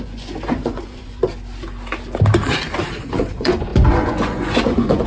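Knocks and scraping as a 12-gallon Raritan marine water heater tank is shifted by hand into place, with several hard bumps, the loudest about four seconds in.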